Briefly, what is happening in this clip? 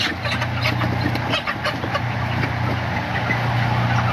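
A shed full of 35-day-old broiler chickens clucking and cheeping in a dense, steady chatter, over a low hum that fades in and out.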